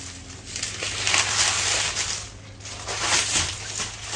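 Plastic mailer bag and clear plastic wrap rustling and crinkling as a boxed kit is pulled out of them. The rustling is loudest from about a second in to halfway through, and again in a shorter spell near the end.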